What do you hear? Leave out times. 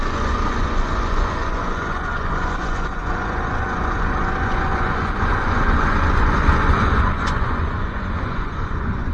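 Go-kart engine running hard under racing load, its pitch rising on the straights and falling away into the corners, heard from an onboard camera over a heavy low rumble.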